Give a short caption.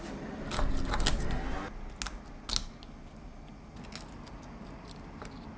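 Raw shrimp being peeled and cut by hand on a wooden cutting board: crackly rustling of shells being pulled off, with scattered sharp clicks and taps of a small knife against the board.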